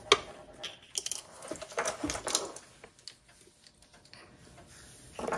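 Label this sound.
plastic bottle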